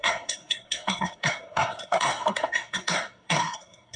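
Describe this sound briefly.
Stainless steel bowl pressed and tapped across the top of barfi in an aluminium tin: a quick, irregular run of sharp clicks and knocks of metal on metal.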